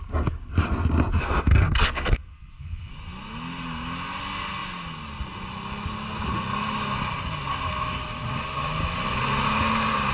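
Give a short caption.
An off-road vehicle's engine revving up and down again and again over a steady hiss.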